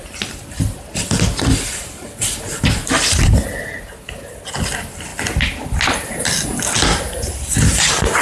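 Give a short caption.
Double-sided tape pulled from its roll and snipped with scissors, with paper handled on a tabletop.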